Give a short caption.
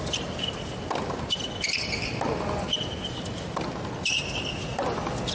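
A long tennis rally on a hard court.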